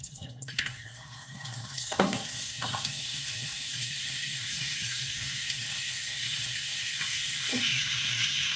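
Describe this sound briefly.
Hot oil with whole seeds crackling faintly in a cooking pot.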